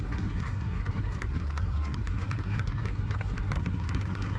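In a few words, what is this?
tractor engine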